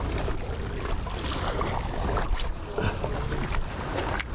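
Wind buffeting the microphone over the wash of sea waves, with a sharp click about four seconds in.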